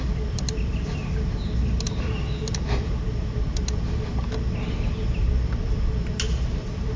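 Computer mouse clicking: about half a dozen short clicks, mostly in quick pairs, over a steady low room hum.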